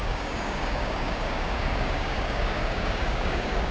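Steady rushing noise of sea surf and wind, with a low rumble of wind on the microphone.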